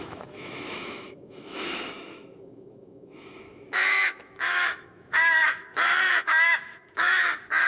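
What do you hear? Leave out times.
A crow cawing.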